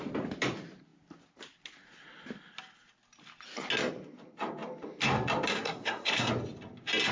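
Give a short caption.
Hand-lever metal stretcher clacking irregularly as its handle is worked to stretch a steel patch strip into a gentle curve.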